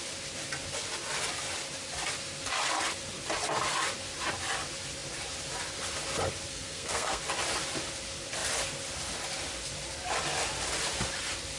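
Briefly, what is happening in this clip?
Trowel scraping and slapping through wet cement mortar as it is spread and levelled over a floor, in many irregular short strokes.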